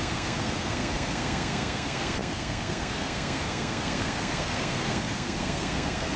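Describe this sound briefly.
Loud, steady roar of river rapids: heavy white water churning over and around boulders.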